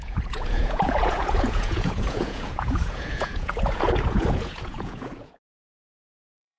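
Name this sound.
kayak paddling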